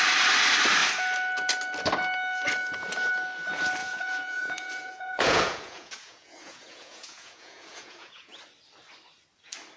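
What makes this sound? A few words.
engine starter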